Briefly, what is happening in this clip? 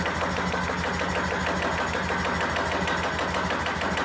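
Anyang ST C41-15 self-contained air power hammer (15 kg ram) switched on.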